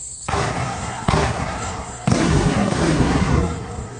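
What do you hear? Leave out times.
50 mm single-shot firework mortar tubes firing shells.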